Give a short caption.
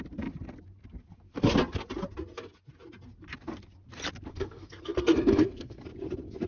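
Galvanised sheet-steel cover panel of an air-conditioner's electrical box being handled and fitted, giving irregular metallic knocks, scrapes and rattles.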